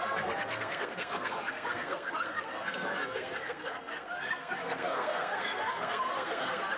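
A studio audience laughing, loud and sustained: many voices together.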